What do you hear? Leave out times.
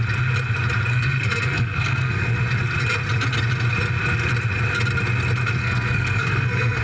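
Race buggy's built LS1 V8 running steadily at speed, heard from inside the open cabin as a constant drone mixed with the noise of the car travelling over the dirt.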